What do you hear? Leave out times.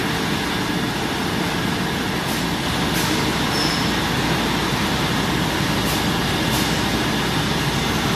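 Sidel SBO 10 rotary stretch blow moulding machine running.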